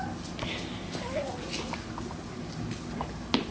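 A puppy giving a few faint, short whimpers, with light taps and clicks among them.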